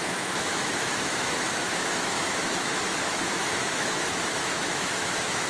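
Heavy monsoon rain pouring onto dense tree foliage: a loud, steady, even hiss that does not let up.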